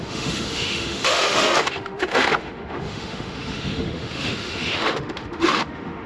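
Hand ice auger cutting into clear pond ice, its blades crunching and scraping in uneven strokes, loudest about one and a half seconds in and again near the end.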